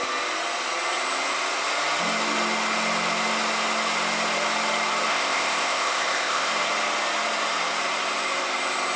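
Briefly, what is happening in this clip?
FU 230 benchtop lathe running its motor and spindle up to high speed, about 3,800 rpm on its readout.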